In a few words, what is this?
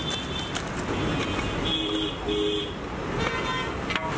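traffic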